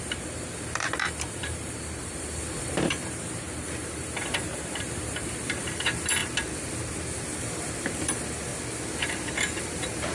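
Metal tool clicks and clinks of a wrench and slotted socket being worked onto a car's exhaust oxygen sensor to remove it, a handful of irregular knocks with the sharpest about 3 seconds in, over a steady low hum.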